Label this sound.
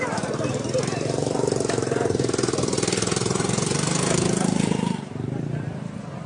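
engine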